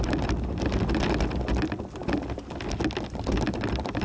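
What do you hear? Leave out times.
Tramper off-road mobility scooter rolling along a rough chalk and gravel track: a steady low rumble with tyres crunching and many small clicks and knocks, over wind buffeting the microphone.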